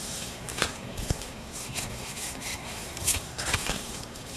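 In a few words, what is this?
card pack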